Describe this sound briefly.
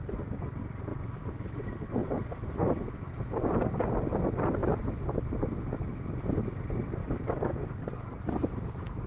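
Steady low rumble of a small vehicle carrying the microphone along a dirt road, with wind buffeting the microphone in gusts.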